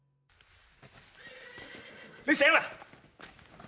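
A horse whinnying once, loud and wavering, about two and a half seconds in, over a low background.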